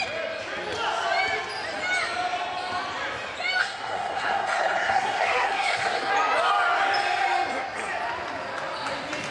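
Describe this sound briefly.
A basketball bouncing on a hardwood gym floor as it is dribbled, under voices calling out, all echoing in a large gym.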